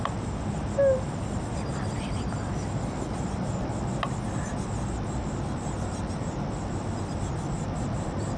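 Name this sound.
insects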